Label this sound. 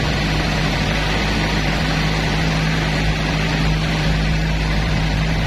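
boat engine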